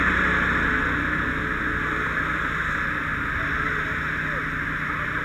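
Fire engines' engines running with a steady drone, growing gradually fainter.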